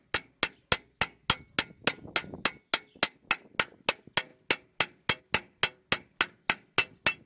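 Hammer peening the edge of a hard Austrian scythe blade on a small peening anvil (babka) set in a wooden block: steady, even blows about three and a half a second, each with a bright metallic ring, stopping near the end. This is the first peening pass, drawing out the steel of the edge before the cutting edge itself is formed.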